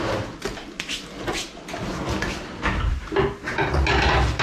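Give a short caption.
A paper towel rustling and crumpling as hands are wiped dry, with scattered handling clicks.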